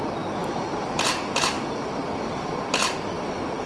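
A few faint camera shutter clicks, about a second, a second and a half and three seconds in, over low steady background noise.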